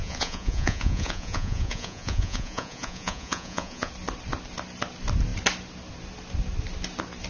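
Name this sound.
playing cards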